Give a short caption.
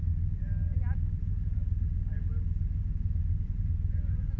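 Narrowboat engine idling steadily.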